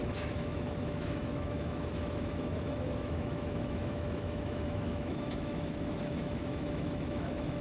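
Car engine idling steadily, with a few light clicks about half a second in and around five and a half seconds in.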